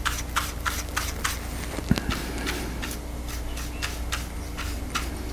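Small brush flicking loose static grass off a model base sheet: faint, quick, even strokes about three a second, with one light knock about one and a half seconds in.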